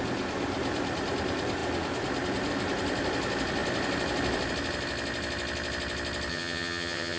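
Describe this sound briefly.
Rudy Kouhoupt Radial 5, a small five-cylinder model radial engine, running steadily on compressed gas from a regulated tank.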